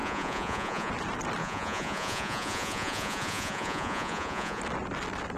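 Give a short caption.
Loud, steady wind blowing across a phone's microphone, a continuous rushing noise heavy in the low end.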